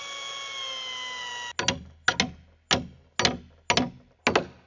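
A steady high-pitched whine, slowly falling in pitch, cuts off suddenly; then a hand tool strikes wood about twice a second, hewing a log.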